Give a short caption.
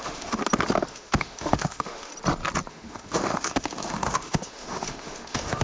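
Crampon footsteps crunching into hard snow and ice, step after step in a steady walking rhythm.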